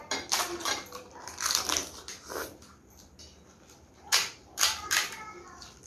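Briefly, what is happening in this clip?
Crisp, hollow fried puri shells cracking and crunching as they are poked open with fingers and bitten, with chewing, in a quick run of sharp crackles.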